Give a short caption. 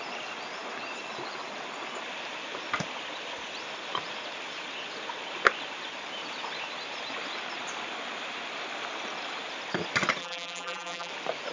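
Steady rush of a river.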